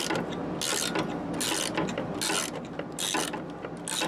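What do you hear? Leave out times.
Socket ratchet wrench on a long extension clicking in short runs, over and over, as a front-suspension bolt is worked loose.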